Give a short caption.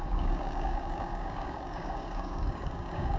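Steady riding noise from a handlebar-mounted camera on a bicycle.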